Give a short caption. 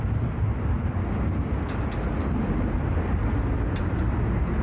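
Jet airliner engines heard as a steady, loud low rumble that barely changes.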